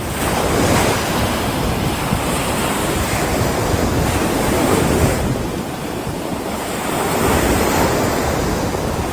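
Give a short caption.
Ocean surf breaking and washing up on a sandy beach.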